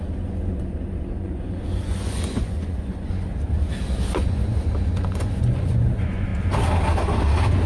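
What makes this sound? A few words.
truck engine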